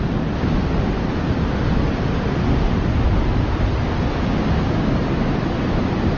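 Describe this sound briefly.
Steady rush of sea surf mixed with wind buffeting the microphone.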